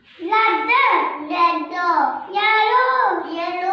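A young child singing in a high voice, in about three drawn-out phrases with sliding pitch, starting about half a second in.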